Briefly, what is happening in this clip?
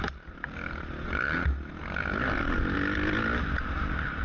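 Motocross bike engine revving up and falling back over and over as the rider works the throttle through the gears. It cuts out briefly a couple of times, and heavy wind buffeting on a helmet-mounted camera runs under it.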